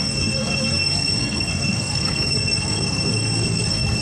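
A steady high-pitched whine holding constant tones over a continuous low rumble.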